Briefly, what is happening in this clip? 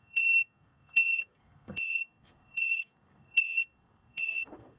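Small FPV quadcopter's motors whining with a wavering pitch.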